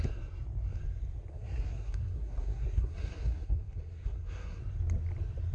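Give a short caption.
Wind buffeting the microphone of a camera on a road bike's handlebars while climbing, a steady low rumble.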